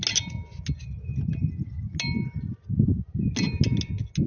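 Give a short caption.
Scattered metal clicks and clinks, with brief ringing, as needle-nose pliers and a flat-blade screwdriver pry thin steel retaining clips off the wheel studs of a brake rotor.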